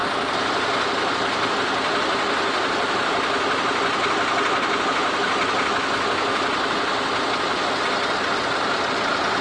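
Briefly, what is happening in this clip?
Heavy diesel farm machinery running steadily.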